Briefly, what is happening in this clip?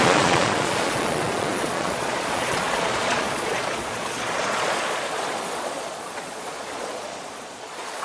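Ocean surf washing onto the shore.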